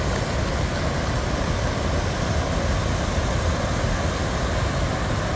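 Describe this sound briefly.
Mountain stream rushing over boulders and small waterfalls.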